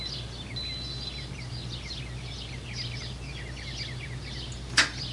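Birds twittering in many short, falling chirps over a steady low hum, with one sharp metallic clink about five seconds in as a metal measuring spoon touches the stainless steel pot.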